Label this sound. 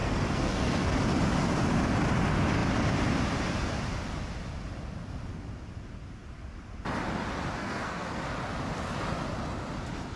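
ocean waves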